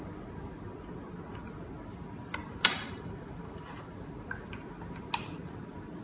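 Sharp plastic clicks and taps from handling the base of an automatic soap dispenser as its battery cover is taken off and batteries are fitted into the compartment. About six separate clicks, the loudest about two and a half seconds in.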